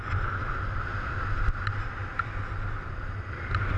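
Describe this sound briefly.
Skis sliding and hissing over snow on a downhill run, with a steady low wind rumble on a helmet-mounted camera and scattered sharp clicks.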